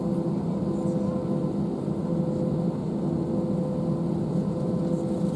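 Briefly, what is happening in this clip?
Steady cabin noise of an Airbus A320-200 taxiing, heard inside the cabin: a continuous engine drone with a few steady hum tones, some of them fading in and out.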